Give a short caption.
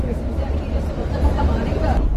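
Steady low rumble of a London double-decker bus in motion, heard from inside the passenger deck: engine drone and road noise without a break.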